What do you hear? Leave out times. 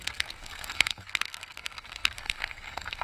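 Heavy rain: a dense, continuous crackle of raindrops striking close to the microphone on a moving motorcycle, over a steady low rumble.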